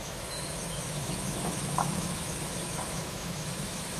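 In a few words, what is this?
insect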